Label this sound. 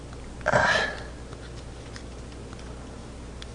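headlamp button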